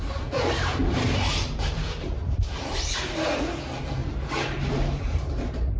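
Hand rubbing and scraping at a door frame in several long strokes, the strongest about a second in, with one sharp click near the middle.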